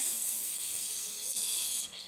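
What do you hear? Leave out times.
A long hiss.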